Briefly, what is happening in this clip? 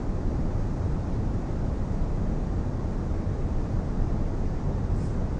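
A steady, even low-pitched noise with no voices or distinct tones.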